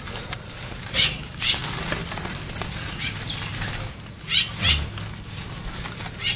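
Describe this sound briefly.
Young zebra dove flapping its wings in several brief flutters against the hands holding it.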